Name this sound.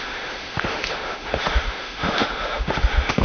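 footsteps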